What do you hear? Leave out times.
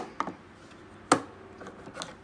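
A clamp being fitted and tightened by hand on a hatch plate set into a model-airplane wing.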